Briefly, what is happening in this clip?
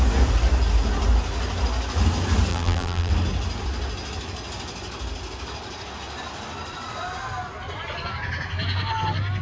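Mine-train roller coaster running through a tunnel, its cars rattling on the track.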